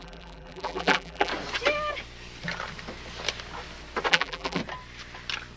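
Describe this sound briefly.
Car door being opened and a child climbing into the car: a string of clicks, knocks and jacket rustles.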